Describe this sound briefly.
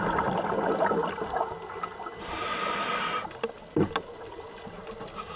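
Underwater ambience recorded on scuba: several surges of bubbling and hissing from a diver's breathing over a steady low hum.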